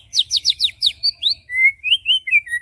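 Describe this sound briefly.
White-rumped shama (murai batu) singing.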